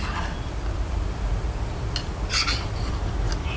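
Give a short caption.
Metal spoon clinking and scraping against a stainless steel bowl as thick whipped dalgona coffee foam is scooped out, a handful of sharp clinks over a steady low hum.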